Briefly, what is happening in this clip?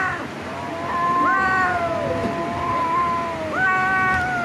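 Kittens mewing.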